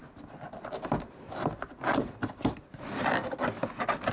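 Cardboard product box being handled and opened by hand: a run of short scrapes and rubs of cardboard as the tuck flap is worked loose, about half a dozen, the sharpest near the end.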